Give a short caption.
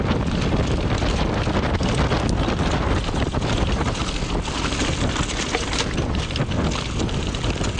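Downhill mountain bike running fast over a dirt trail: wind buffeting the action camera's microphone and tyre rumble, with many short rattles and knocks from the bike over bumps.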